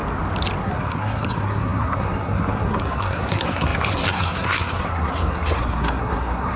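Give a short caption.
Small river waves lapping and splashing against the bank, over a steady rumble of traffic crossing a bridge.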